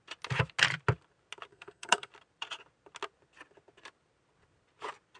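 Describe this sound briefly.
Plastic scale-model hull parts handled by hand: irregular clicks, taps and scrapes as the hull halves are turned, pressed and fitted together.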